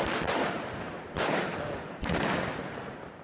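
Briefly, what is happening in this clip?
Weco Black Ice 47-shot, 500-gram firework cake firing.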